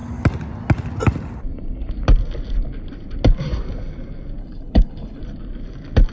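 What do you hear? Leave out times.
Basketball dribbled on an outdoor concrete court.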